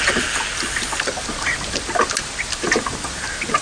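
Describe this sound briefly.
Small waves lapping against a small fishing boat, with scattered light clicks and knocks.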